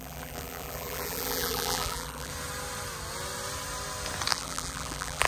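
Small DJI Mini 3 Pro drone's propellers whining as it flies in close to land, the whine growing louder and dipping in pitch briefly in the middle. Wind rumbles on the microphone, and two short sharp clicks come near the end.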